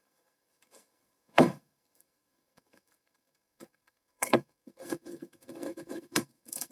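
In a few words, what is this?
drill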